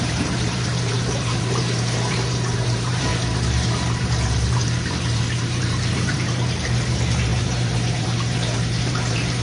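Steady aquarium water noise: water trickling and pouring into the tank from the filtration, over a steady low hum.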